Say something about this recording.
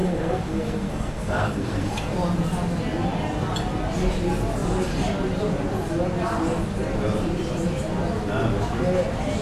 Soundscapes > Indoors
AMBRest Café Jelinek Restaurante Ambience Walla 02 Vienna
Noon Ambience at Café Jelinek Vienna recorded with Clippy EM272 in AB Stereo into ZoomF3